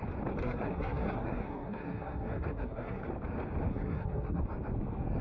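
Mountain bike rolling fast down a dry dirt trail: knobby tyres rumbling over the dirt and the bike rattling with many small knocks over bumps, with wind noise on the microphone.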